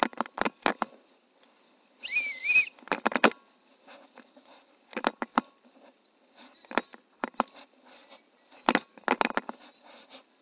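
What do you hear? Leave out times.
Airflow in flight buffeting a paraglider pilot's camera microphone, heard as irregular crackles and rustles that come and go unevenly.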